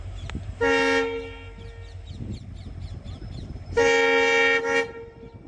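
Indian Railways train horn sounding two blasts, a short one about a second in and a longer one lasting about a second near the end, over the low rumble of the moving train.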